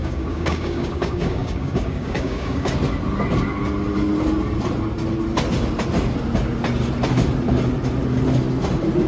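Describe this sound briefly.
Vintage BMT Standard subway cars running on the track: wheels click-clacking over rail joints while whining tones rise and fall in pitch.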